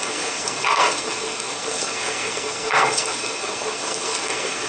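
Two brief clicks of metal on metal as a new pressure gauge is screwed by hand into a brass pipe fitting, one about a second in and one about three seconds in, with hand handling between them.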